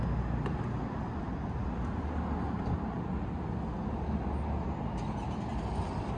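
Steady road traffic noise: cars passing on a nearby road, a continuous even rush with a low rumble.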